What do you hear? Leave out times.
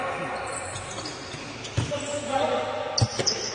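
Futsal ball struck and bouncing on an indoor court, with several sharp kicks standing out, among players' indistinct shouts, all echoing in a large hall.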